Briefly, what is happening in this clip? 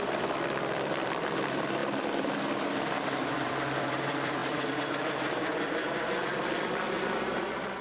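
AS350 Esquilo helicopter's turbine engine and rotors running at flight power as it lifts off and flies overhead: a loud, steady high whine over the beat of the rotors.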